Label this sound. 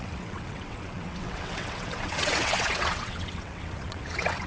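waves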